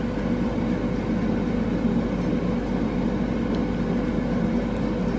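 Steady low mechanical hum with a constant tone, room tone from a running machine, with a few faint ticks.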